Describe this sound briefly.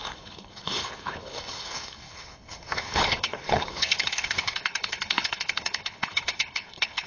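Mountain bike rolling over a leaf-covered dirt trail, heard through a camera on the bike's frame: tyres crunching through dry leaves with the frame and chain rattling over the bumps.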